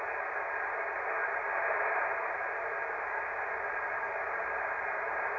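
Steady hiss of HF band noise from a transceiver's speaker on single sideband as the dial is turned down the 20-metre band. It is an empty stretch of the band: no station's voice comes through.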